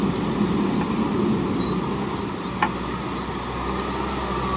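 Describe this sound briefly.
JCB backhoe loader's diesel engine running under load as the machine works, its level rising and falling, with a few sharp knocks.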